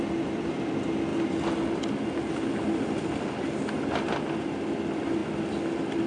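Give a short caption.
Steady cabin noise of a Boeing 747-8i taxiing, heard inside the cabin by the wing: the GEnx engines running with a steady hum and a held tone, and a few faint clicks now and then.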